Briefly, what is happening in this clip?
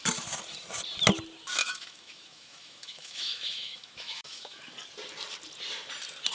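Soaked rice being ground by hand with a stone roller on a grooved stone grinding slab (shil-nora): rough scraping and knocking strokes, with bangles clinking.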